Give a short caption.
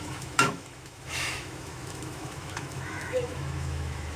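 Scrambled eggs sizzling in hot oil in a nonstick wok, with a metal slotted spatula scraping and knocking against the pan a few times.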